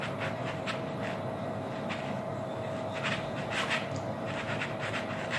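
Hands pressing and smoothing soft cookie dough flat on a baking sheet: light, irregular rubbing and scuffing strokes. A faint steady hum runs underneath.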